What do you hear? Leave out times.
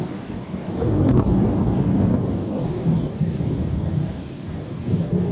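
Thunder rolling in long low rumbles.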